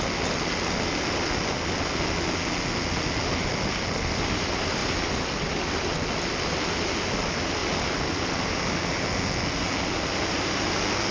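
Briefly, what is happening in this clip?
Paramotor's backpack engine and caged propeller running at a steady throttle in flight, a constant drone mixed with wind rushing over the microphone.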